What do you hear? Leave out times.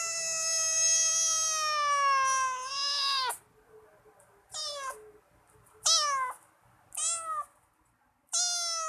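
Cat meowing.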